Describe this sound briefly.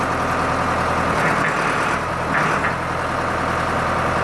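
Ford 675D backhoe loader's diesel engine running steadily while the backhoe arm and bucket are worked.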